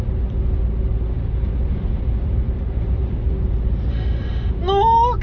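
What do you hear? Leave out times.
Steady low rumble of engine and road noise inside a lorry's cab at motorway speed, with a faint steady hum.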